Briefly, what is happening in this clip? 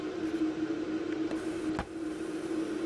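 Two sharp clicks as hands handle the ZX Spectrum circuit board and the phono plug in its RF modulator.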